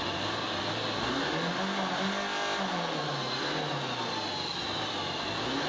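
Mercedes-Benz Vito diesel van's engine revved at standstill: the pitch climbs to a peak about two seconds in, drops back to idle, and starts climbing again near the end.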